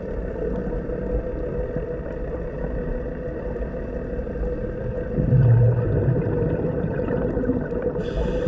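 Underwater ambience on a scuba dive: a steady drone with a low swell about five seconds in, and a hissing burst of about a second near the end, typical of a diver's regulator exhaling bubbles. The sound cuts off abruptly just before the end.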